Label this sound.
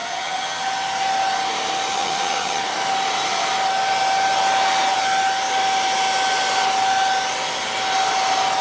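hair dryer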